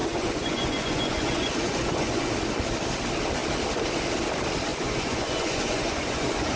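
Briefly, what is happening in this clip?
Steady engine drone and road noise heard from inside a bus cabin while it is driven.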